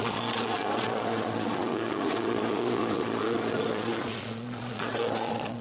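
Rubbing and scraping handling noise for a few seconds, then a few light knocks, over a steady low hum.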